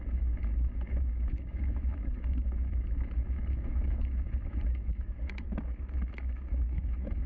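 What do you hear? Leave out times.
Heavy, continuous low rumble of wind and vibration on an action camera riding a cyclocross bike over a rough grass and dirt course, with scattered knocks from bumps in the ground.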